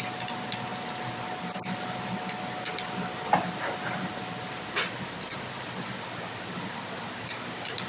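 Small sharp clicks at irregular intervals, often in quick pairs or clusters, the loudest about one and a half seconds in, over a faint steady high hum.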